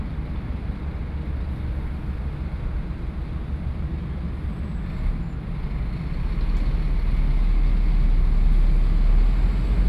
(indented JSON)
{
  "title": "Nanbin Rd., Hualien City - Traffic Noise",
  "date": "2013-11-05 13:21:00",
  "description": "Because near the port, Many large trucks traveling through, Binaural recordings, Sony PCM D50+ Soundman OKM II",
  "latitude": "23.97",
  "longitude": "121.61",
  "altitude": "8",
  "timezone": "Asia/Taipei"
}